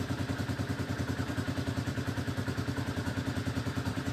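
Z 250 motorcycle engine idling steadily through its custom sport exhaust, with a fast, even pulsing.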